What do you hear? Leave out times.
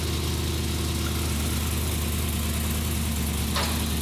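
Chevy Silverado pickup's engine idling steadily as the truck is rolled off a flatbed trailer.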